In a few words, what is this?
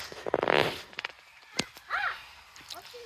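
leaves rustling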